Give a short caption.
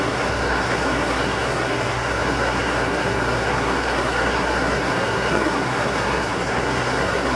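The Al-Jon Model 400 logger/baler's engine running steadily, with a constant high whine over the engine noise.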